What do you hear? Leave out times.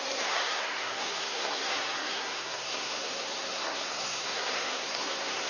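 Robotic wire-fed arc welder (MIG) running a weld bead around a turning steel tank, a steady hissing crackle of the arc.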